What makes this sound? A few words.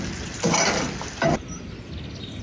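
charcoal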